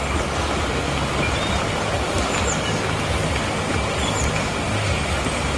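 Wind rumbling on a phone microphone, with a few faint, short bird chirps over it.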